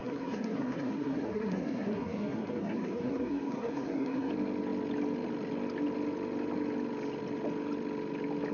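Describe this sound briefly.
Small outboard motor running at a steady pace, driving a fishing boat across a lake, with water noise along the hull.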